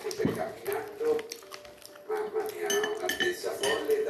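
A knife and fork clinking and scraping against a ceramic plate while eating, several separate sharp clinks, with one dull knock near the start.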